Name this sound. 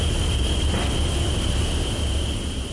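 model train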